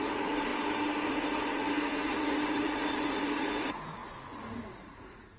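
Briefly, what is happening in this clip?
Electric mixer grinder (mixie) grinding shredded coconut with water.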